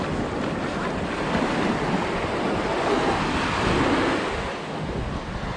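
Small ocean waves breaking and washing up the sand at the shoreline, with wind buffeting the microphone. The surf swells louder in the middle and eases near the end.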